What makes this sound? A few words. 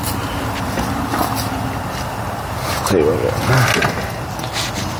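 ambience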